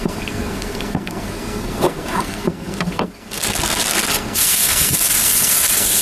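A kitchen knife cutting raw liver, with a few light taps on a wooden cutting board and a sharp clack as the knife is laid down a little before halfway. Then a thin plastic bag rustles and crinkles steadily as it is handled.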